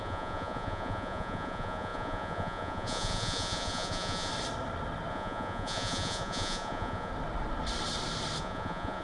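Compressed-air paint spray gun hissing in four short bursts, the first and longest about a third of the way in, over the steady drone of the spray booth's ventilation.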